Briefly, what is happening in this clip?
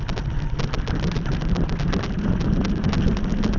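Mountain bike clattering and rattling fast down a rocky, wet trail, with wind buffeting the camera microphone.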